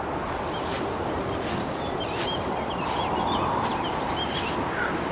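Outdoor ambience: a steady even hiss with birds calling over it, short high chirps through the first half and lower, swooping calls from about four and a half seconds in.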